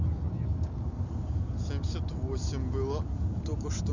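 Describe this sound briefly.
Car cabin noise while driving: a steady low rumble of engine and tyres on the road, with a few faint clicks and knocks.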